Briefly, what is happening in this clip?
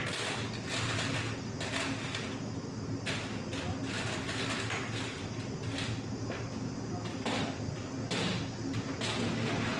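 Hands handling a metal tray and loose thin strands: rustling and scraping swishes with occasional clinks and sharp knocks.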